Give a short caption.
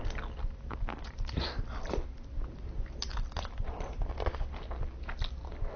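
A person eating with her hands: chewing and biting into butter chicken, soft luchi and a chicken drumstick, with many short mouth clicks all through.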